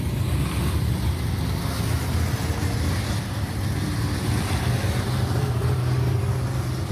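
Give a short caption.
A pack of dirt-track race cars' engines running together in a loud, steady rumble.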